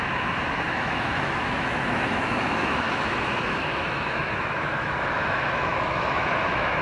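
Twin-engine jet airliner on final approach with its landing gear down: a steady jet engine rush at low approach power, even in level throughout.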